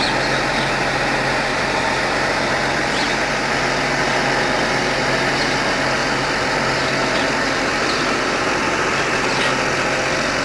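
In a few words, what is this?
tractor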